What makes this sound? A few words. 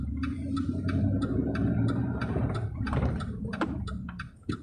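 car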